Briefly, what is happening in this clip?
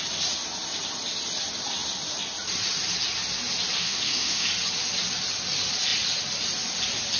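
Water pouring from a mixer tap's spout into a jacuzzi tub as it fills: a steady rush of running water.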